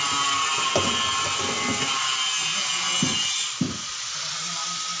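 Raw pork being handled in a stainless steel sink: a few knocks and thuds as the meat is moved from a metal bowl onto a cutting board, over a steady hiss that cuts off suddenly about four seconds in.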